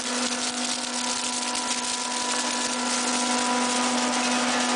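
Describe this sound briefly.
Flake ice machine running.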